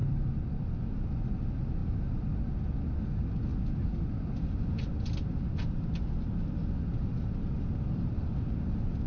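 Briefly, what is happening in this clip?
Steady low rumble of a running vehicle engine.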